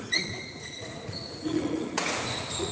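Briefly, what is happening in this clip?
Shoes squeaking on a badminton court floor: several high, thin squeaks during a rally.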